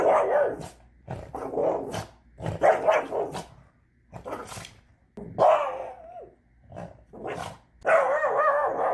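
Boston terrier barking over and over with a tennis ball held in its mouth: about eight short barks, the last a longer cry that wavers in pitch.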